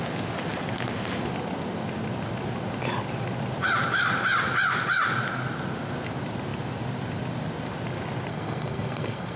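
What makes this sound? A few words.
crow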